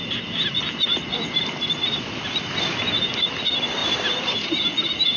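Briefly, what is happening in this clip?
Night chorus of insects in a wet rice field: a steady high-pitched trilling with a fast, regular ticking above it.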